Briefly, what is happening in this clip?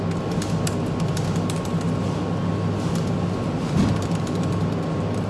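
Fast typing on a laptop keyboard: a quick, irregular run of key clicks over a steady low background hum.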